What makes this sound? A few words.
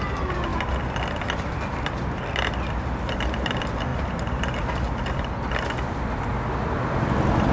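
siren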